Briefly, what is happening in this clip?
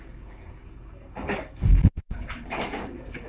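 Low steady room hum.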